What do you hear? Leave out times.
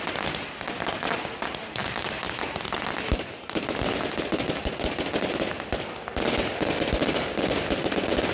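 Firework batteries firing nonstop.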